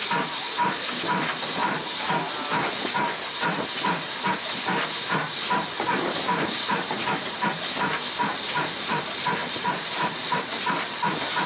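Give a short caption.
GWR 4200 Class 2-8-0T tank locomotive No. 4270.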